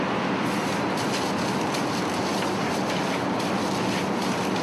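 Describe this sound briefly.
Steady, loud rushing noise with a low hum underneath.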